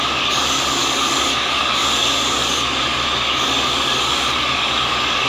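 Tool and cutter grinder's diamond cup wheel grinding a carbide blank over a steady motor hum. A higher grinding hiss swells and fades about every second and a half.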